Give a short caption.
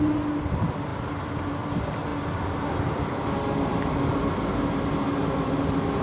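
Steady rumbling noise with a high whine above it and a lower hum that slowly falls in pitch.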